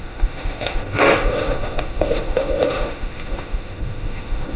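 Handling sounds of a smartphone over a wooden tabletop: one sharp click about a second in, then a few lighter taps and clicks as a finger works the touchscreen.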